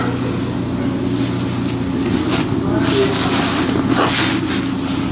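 Steady low mechanical hum with a layer of wind-like noise, broken by a few brief swishes about halfway through.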